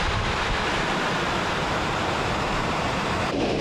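Steady rushing of water from a river spillway, a constant wash of noise that grows louder about three and a half seconds in.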